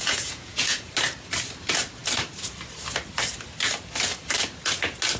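A deck of oracle cards being shuffled by hand: an irregular run of short papery card slaps and riffles, about three a second.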